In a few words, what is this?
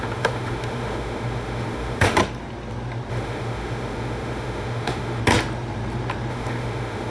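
plastic bottle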